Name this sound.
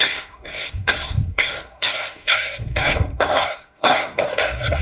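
spoon stirring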